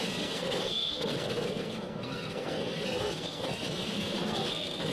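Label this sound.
RC truck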